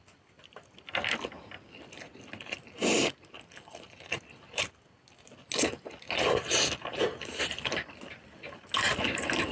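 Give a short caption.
Close-miked chewing and crunching of pork intestine and rice in the mouth, in irregular bouts with sharp, wet mouth clicks and short pauses between them.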